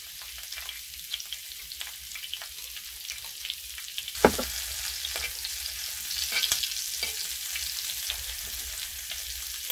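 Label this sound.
frying meat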